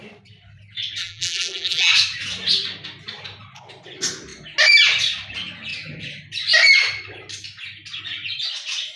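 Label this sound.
parrot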